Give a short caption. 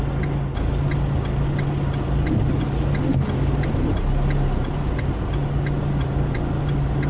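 Car interior noise picked up by a dashcam in slow, wet traffic: a steady low engine and road hum, with a light ticking repeating at an even pace.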